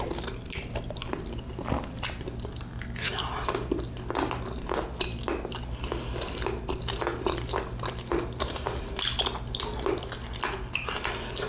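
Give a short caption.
A person chewing food close to the microphone, with frequent sharp crunches and clicks.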